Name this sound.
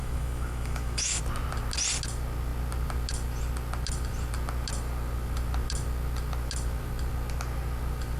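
button click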